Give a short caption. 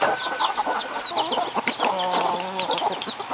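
A flock of free-range chickens clucking and calling as they crowd round to be fed corn, with a dense stream of quick, high peeps throughout and a few louder squawks.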